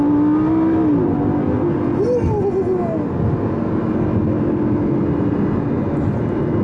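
Lamborghini Gallardo LP560-4's 5.2-litre V10, heard from inside the cabin in sport mode with its exhaust valves open, accelerating. Its pitch rises for about two seconds and drops sharply at a gear change, then rises and falls once more before the engine runs steady.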